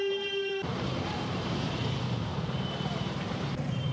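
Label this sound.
horn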